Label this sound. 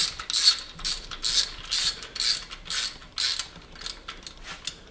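ratchet wrench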